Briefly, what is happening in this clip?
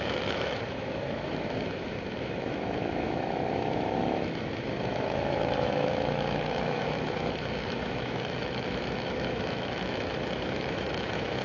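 Motorcycle engines running as a group ride pulls away from a stop and gathers speed, the sound growing steadily louder.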